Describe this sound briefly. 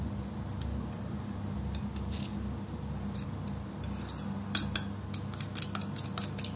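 Metal palette knife working through thick wet acrylic paint on a hard surface, making a quick run of sharp clicks and wet smacks.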